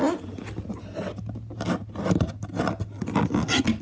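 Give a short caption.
A cardboard box being pried open by hand: the flaps rubbing and scraping against each other, with irregular knocks and paper rustling.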